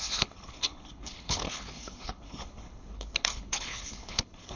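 Pages of a book being flipped quickly one after another, giving a string of irregular paper rustles and crackles.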